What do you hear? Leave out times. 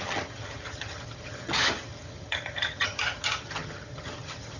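Black iron pipe fittings handled and screwed together by hand in leather work gloves: scattered metal clinks, knocks and scraping of threads.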